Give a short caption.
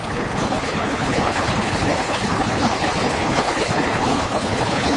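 WAP4 electric locomotive's horn sounding three long blasts as the express approaches at speed.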